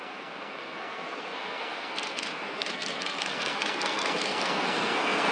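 Steam locomotive hauling a train of passenger coaches, approaching and passing, growing steadily louder. About one and a half seconds in there is a quick run of sharp ticks lasting a couple of seconds.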